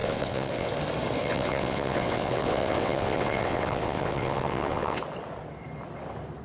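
A steady rumbling noise that ends abruptly with a click about five seconds in, leaving a quieter outdoor background.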